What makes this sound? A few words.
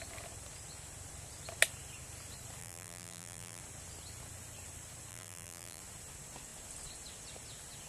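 air rifle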